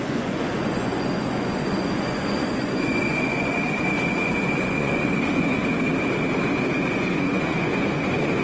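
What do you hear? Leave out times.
An 81-765.4 'Moskva-2019' metro train at the platform.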